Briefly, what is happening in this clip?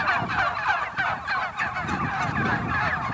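A large flock of white domestic turkeys calling together.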